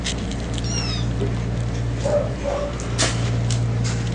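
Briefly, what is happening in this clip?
Young kittens mewing.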